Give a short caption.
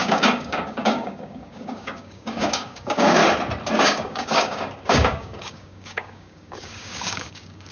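Rustling and clattering as packets and bags of tractor parts are handled and unpacked: irregular crinkling and knocks over a low steady hum.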